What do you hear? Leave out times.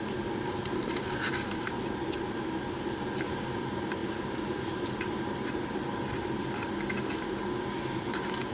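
Light clicks and rustles of cardboard and paper as an iPhone box, its paper insert and the coiled charging cable are handled, over a steady background hum.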